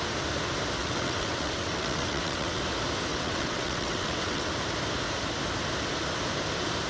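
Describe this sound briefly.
Waterfall: a steady rush of white water pouring over a drop in a creek, unchanging throughout.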